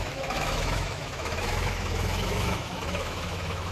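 A tractor's diesel engine idling steadily with a low rumble.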